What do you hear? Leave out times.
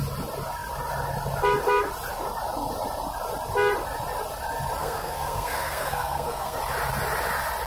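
Steady road and engine noise of a car driving at speed, heard from inside the cabin.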